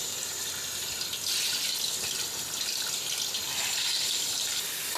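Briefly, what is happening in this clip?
Pieces of meat sizzling in oil in a wok over a gas burner while a metal spatula scrapes and knocks against the wok, stir-frying them.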